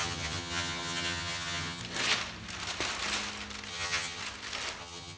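Masking paper rustling and crinkling as it is peeled off a freshly stone-chipped car sill and scrunched up by hand, in several surges.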